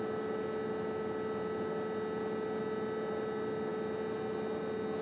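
Steady machine hum with a constant whine, unchanging in level or pitch, from powered shop machinery.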